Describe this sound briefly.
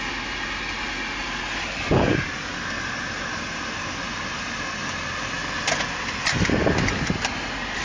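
Steady drone of the boat's engine.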